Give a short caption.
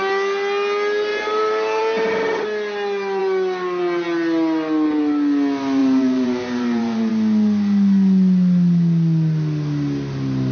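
Suzuki GSX-R1000's inline-four engine running on a chassis dyno. It gets a few quick throttle blips, holds steady briefly.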